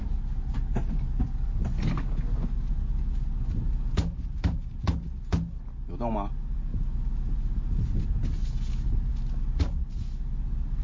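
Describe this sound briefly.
A boat's steering wheel being knocked onto its shaft with a cloth-padded tool: a series of sharp knocks.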